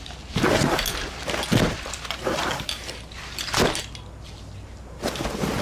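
A cardboard box being handled and opened: scraping and rustling of cardboard, with two sharp knocks about one and a half seconds in and about three and a half seconds in.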